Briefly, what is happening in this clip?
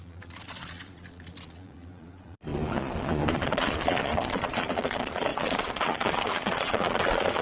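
Twin-shaft industrial shredder chewing up plastic toys: continuous cracking and crunching of hard plastic over the machine's low hum.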